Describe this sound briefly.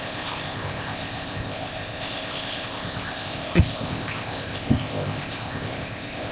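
Carpet extractor's vacuum and spray running steadily as the steel extraction wand is drawn across the carpet, a constant hiss.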